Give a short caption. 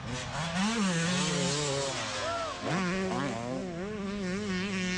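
Dirt bike engines revving on a motocross track, the pitch rising and falling again and again with throttle and gear changes.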